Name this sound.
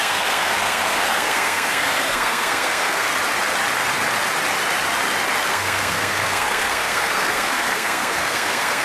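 wind noise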